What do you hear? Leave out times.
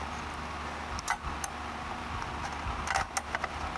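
Light metallic clicks and clinks from aluminum channel and small screws being handled and set against a plastic robot chassis.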